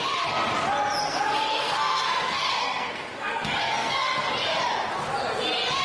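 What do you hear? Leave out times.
A basketball dribbled on a hardwood gym floor during play, with sharp bounces over steady crowd chatter echoing in a large gymnasium.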